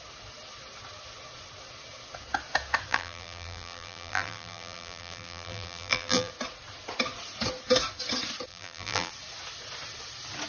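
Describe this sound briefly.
A metal spoon stirring and knocking against a stainless steel pot in irregular clusters of clinks.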